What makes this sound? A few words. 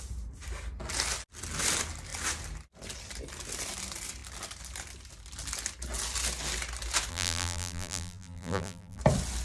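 crisp packet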